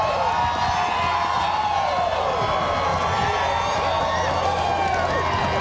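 Crowd cheering and shouting in celebration, many voices rising and falling over one another.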